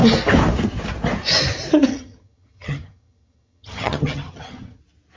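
A husky-type dog vocalizing in short calls that rise and fall in pitch, with a break of about a second and a half in the middle.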